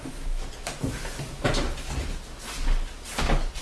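A few soft knocks and thumps in a quiet small room, about one every half to one second, with a low hum underneath: someone moving about away from the microphone.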